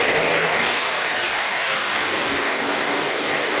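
Diesel milk tanker tractor-trailer receding down the road: its low engine note fades out about a second in, leaving a steady hiss of tyre and road noise that slowly dies away.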